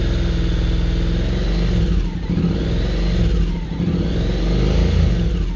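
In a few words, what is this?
motorcycle engine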